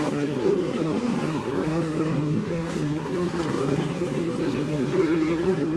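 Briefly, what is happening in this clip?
Dirt-track race car engines running at speed around the oval, their pitch wavering up and down continuously as the cars circle.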